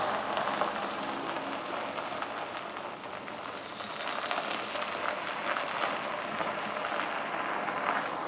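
Golf cart tyres crunching and crackling over loose gravel as the cart drives away.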